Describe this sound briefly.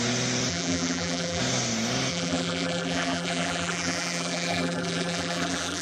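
Modified diesel pulling tractor's engine running hard under full load as it drags a weight-transfer sled, holding a steady pitch that wavers slightly.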